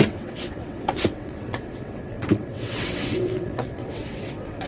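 Handling noise as the white plastic modem and the recording phone are moved about on a concrete surface: a few sharp knocks and clicks, and a brief rubbing scrape about three seconds in.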